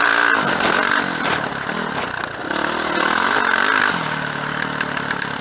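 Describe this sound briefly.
Quad bike (ATV) engine running under way on a rough track, the throttle opened in several surges.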